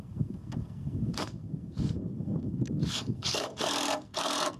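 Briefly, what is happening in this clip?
Cordless drill-driver running in short bursts, driving small screws into thin plywood bottom boards.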